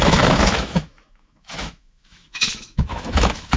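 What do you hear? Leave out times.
Cardboard shipping box being slit open with a blade and its flaps pulled back: scraping, ripping and irregular thumps of cardboard.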